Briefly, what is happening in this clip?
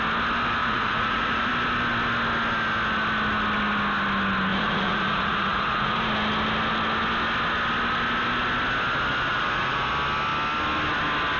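Motorcycle engine running at a steady road speed, recorded on board with a constant rush of wind over the microphone. Its pitch rises and falls gently with the throttle.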